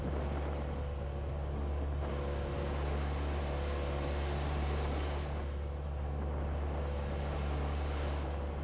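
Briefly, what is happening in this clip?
Outrigger boat's inboard engine running steadily at cruising speed, with a hiss of wash and wind that swells and fades several times.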